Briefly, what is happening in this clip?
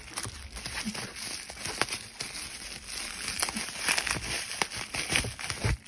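Plastic packaging crinkling and rustling as bubble wrap and cellophane bags are handled and pulled off slime containers.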